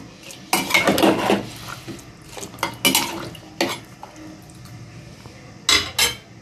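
A spoon clinking and scraping against a bowl in irregular clusters as a spice mixture is mashed and stirred, with two sharp clinks about five and a half seconds in.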